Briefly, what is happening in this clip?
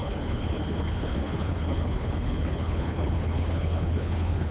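Wind rushing over the microphone of a moving two-wheeler, mixed with its engine and tyre noise: a loud, steady rumble.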